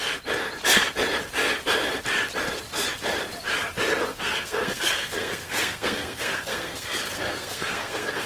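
Footsteps of several people moving quickly across grass, starting under half a second in, with a quick, even rhythm of soft thuds.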